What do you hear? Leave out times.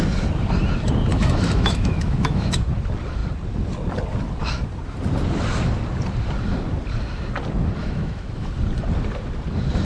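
Wind buffeting the microphone on a boat at sea, a steady low rumble over the wash of the sea.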